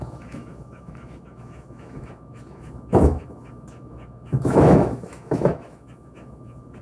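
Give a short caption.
A Jindo-mix dog panting quietly, with a handful of short knocks and rustles at irregular moments.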